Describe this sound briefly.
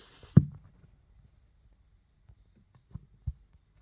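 Phone handling noise against timber.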